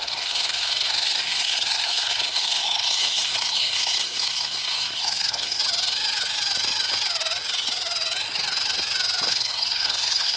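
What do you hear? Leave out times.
The electric motor and gearbox of a WPL C24 1/16-scale RC truck whining as it crawls over loose stones with a load of rocks in its bed, with rattling from the chassis. The whine wavers in pitch with the throttle.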